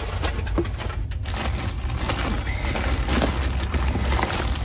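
Plastic bags of packaged cosmetics crinkling as they are handled.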